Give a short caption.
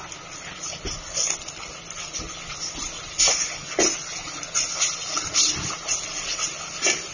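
Sliced onions frying in oil in an aluminium pressure cooker, a faint steady sizzle, with a spatula scraping and knocking against the metal pot at irregular moments as the onions are stirred.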